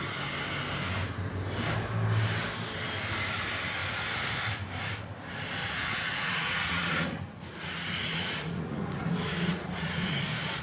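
Hand iron sliding back and forth over a t-shirt on a cloth-covered ironing board: a rasping rub in strokes of one to a few seconds, with short breaks between them.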